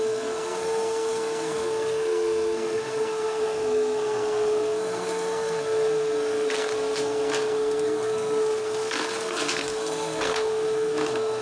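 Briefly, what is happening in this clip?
Upright bagless vacuum cleaner running on a shag rug, with a steady motor whine.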